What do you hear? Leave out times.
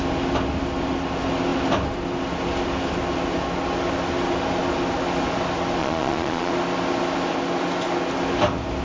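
Antraquip AQM175 roadheader cutting into rock: a loud, steady mechanical drone from the rotating cutter head and the machine's drive.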